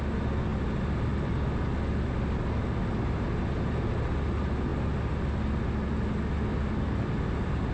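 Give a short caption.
Ikarus C42 microlight's Rotax four-cylinder engine and propeller droning steadily in the cockpit.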